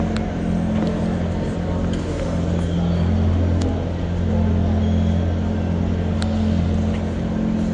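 Steady low hum of a large hall, swelling slightly now and then, with a few light clicks.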